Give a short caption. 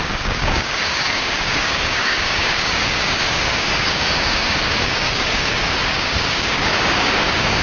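CNC cutting torch cutting through thick steel plate: a loud, steady hiss.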